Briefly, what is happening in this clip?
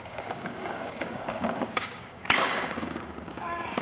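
Skateboard wheels rolling on concrete, broken by several sharp clacks of the board's tail and wheels striking the ground.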